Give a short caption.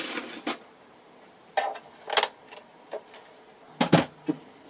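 Sizzix Big Shot die-cutting machine being hand-cranked.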